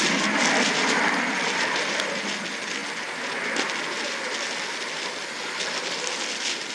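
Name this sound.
jet engine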